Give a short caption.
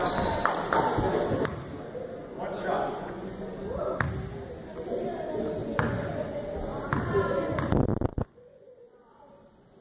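Indoor basketball game: players and spectators calling out over a bouncing basketball and brief high sneaker squeaks, echoing in the gym hall.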